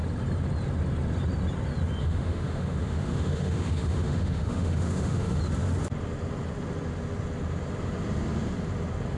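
Outdoor ambience: a steady low rumble, with faint, brief high chirps of small birds scattered through the first two-thirds; the background changes abruptly about six seconds in.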